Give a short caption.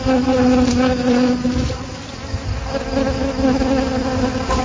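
Honeybees buzzing as they forage for pollen in a flower.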